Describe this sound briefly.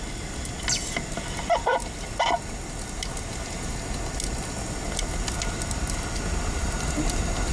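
Underwater ambience picked up by the camera: a steady low rush with faint scattered ticks.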